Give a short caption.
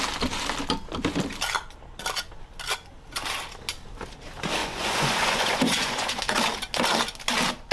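Wet concrete being tipped from a steel wheelbarrow and scraped and spread: a run of short metallic scrapes, knocks and clinks.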